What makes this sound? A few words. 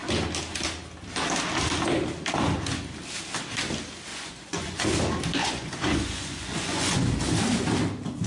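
packaging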